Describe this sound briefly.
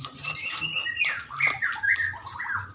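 Bird calls: a busy run of short chirps and squawks, several sliding up or down in pitch, with a few sharp clicks among them.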